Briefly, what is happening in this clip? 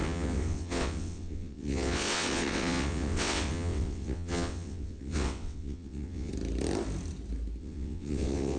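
BMW R nineT's 1170 cc air/oil-cooled boxer twin through a UN1T Garage aftermarket exhaust.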